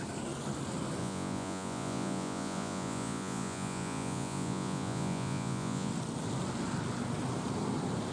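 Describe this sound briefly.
Road traffic on a wet road.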